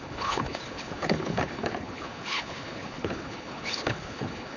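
A canoe and its paddle being handled: irregular light knocks and scrapes of gear against the hull, several short ones spaced roughly half a second to a second apart, over a steady background hiss of moving water.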